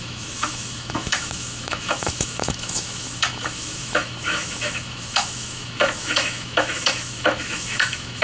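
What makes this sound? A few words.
stapler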